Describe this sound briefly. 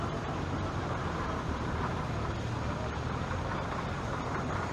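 Truck engine running amid steady street and traffic noise.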